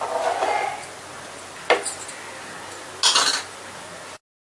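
Steel spoon scraping and clinking against a metal cooking pot of dal as it is served out, with a sharp click near the middle and a louder clink that rings briefly a little after three seconds. The sound cuts off abruptly near the end.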